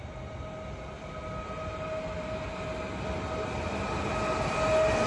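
Electric multiple unit train approaching and running past close by, growing steadily louder to its loudest near the end. Its sound is a steady whine over a rumble.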